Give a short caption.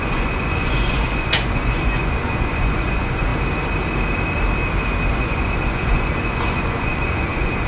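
Commercial kitchen ventilation running steadily: a constant rushing noise with a thin high whine on top. A few light clicks and clinks of utensils on the steel counter come through here and there.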